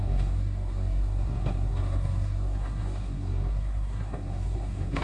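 JCB backhoe loader's diesel engine running steadily as it works, with a few sharp knocks, the loudest near the end.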